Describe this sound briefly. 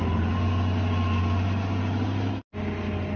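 Hitachi EX200 excavator's diesel engine running steadily while the machine works, its note rising and falling with the hydraulic load as the repaired hydraulic pump is put under test.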